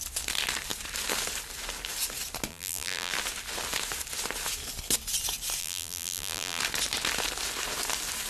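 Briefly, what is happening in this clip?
Hands crushing and crumbling pressed-powder reforms into loose powder: irregular soft crunches and crumbles, with a few sharper cracks.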